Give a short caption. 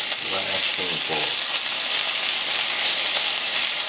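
Smoked chicken wings sizzling in a hot skillet of melted butter and hot pepper jelly as they are glazed.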